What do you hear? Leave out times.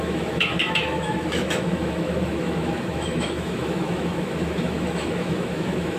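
Steady rumble of a commercial gas range burner at high flame under a wok of chicken curry. A metal ladle clinks against the wok a few times.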